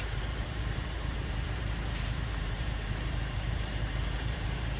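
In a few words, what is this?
ambient rumble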